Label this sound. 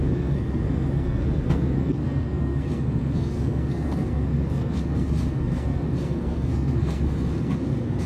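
machine hum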